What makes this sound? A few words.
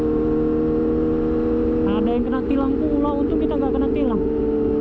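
motorcycle engine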